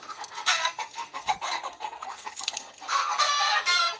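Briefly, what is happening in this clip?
Chickens clucking.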